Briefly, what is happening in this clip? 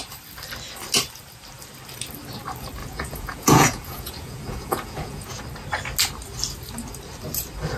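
Eating noodles: slurping and chewing, with irregular sharp clinks of forks against steel plates.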